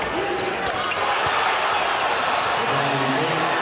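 Basketball game sounds in an arena: a steady crowd hum with the ball bouncing on the hardwood court during live play.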